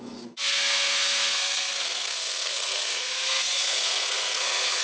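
Angle grinder running with its disc biting into a rusty steel beam, a steady harsh hiss of the wheel on the metal with a faint motor whine underneath. It starts abruptly about half a second in.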